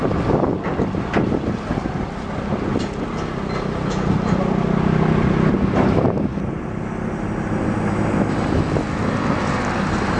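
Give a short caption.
Excavator's diesel engine running close by, a steady low hum whose note rises and falls as the machine works.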